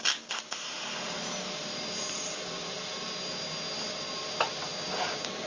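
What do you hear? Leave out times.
TIG welding arc on stainless steel tube.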